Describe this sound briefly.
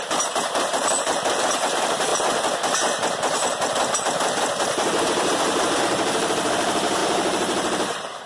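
A whole firing line of rifles and other guns shooting rapid-fire at once in a 'mad minute', the shots overlapping into continuous gunfire.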